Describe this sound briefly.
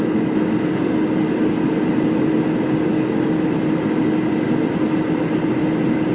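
Cabin noise of an Airbus A320 airliner in flight: a constant jet engine drone and airflow rush, with a steady low hum running through it.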